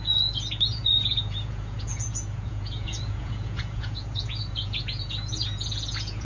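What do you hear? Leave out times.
Small aviary birds chirping.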